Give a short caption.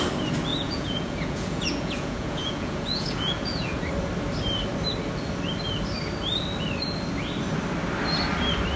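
Small birds chirping continually, many short quick calls overlapping, over a steady low rumble. A few brief sharp knocks come through.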